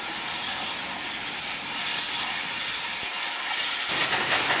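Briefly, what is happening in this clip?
Steam locomotive of the Southern Railway Battle of Britain class, a three-cylinder Bulleid Light Pacific, on the move, with loud steam hiss and rapid exhaust beats.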